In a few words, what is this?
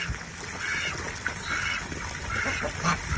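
waterfowl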